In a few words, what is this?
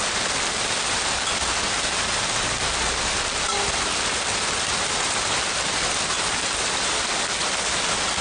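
rain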